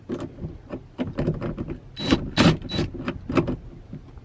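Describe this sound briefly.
Cordless drill spinning a 13 mm socket on an extension, undoing seat-rail bolts in short whirring bursts, with clicks and knocks of the tool and loose bolts.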